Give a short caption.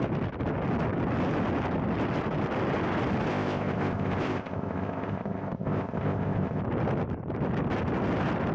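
Wind buffeting the microphone.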